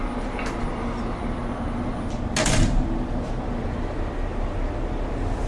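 A door in a train carriage opening or shutting with a short rushing burst about two and a half seconds in, over the steady low hum of the stationary train.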